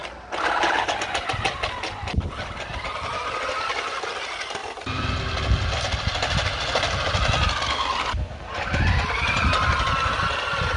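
Toy remote-control car's small electric drive motor and plastic gears whining, the pitch rising and falling again and again as it speeds up and slows down, with a fast rattle from the car running over paving slabs.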